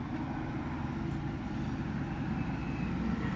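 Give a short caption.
Road traffic.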